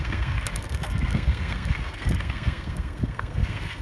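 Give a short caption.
Wind buffeting the microphone of a moving bicycle, over the crunch of knobby tyres rolling on a gravel and dirt trail, with scattered clicks and rattles from the bike.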